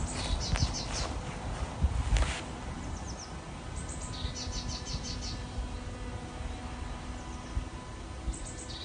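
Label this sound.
songbird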